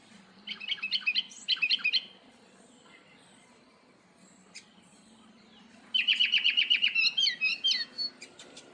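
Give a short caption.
Sooty-headed bulbul (kutilang) singing.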